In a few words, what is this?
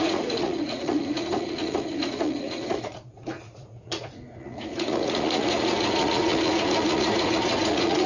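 sewing machine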